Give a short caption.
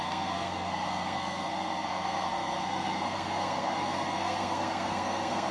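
John Deere 6910 tractor's six-cylinder diesel engine running steadily under load while pulling a five-furrow plough through the soil.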